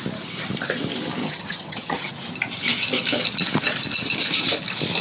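A dog eating from a bowl: faint, quick clicks and clinks that get busier about two and a half seconds in.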